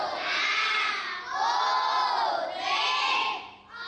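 A class of schoolchildren shouting together in unison, three long drawn-out phrases whose pitch rises and falls, a group thank-you to the book donor.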